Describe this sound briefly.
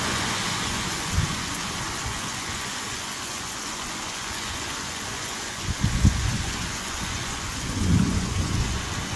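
Heavy thunderstorm rain hissing steadily on a caravan.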